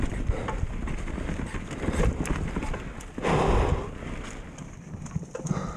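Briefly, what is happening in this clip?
Retro downhill mountain bike rattling down a leaf-covered dirt trail.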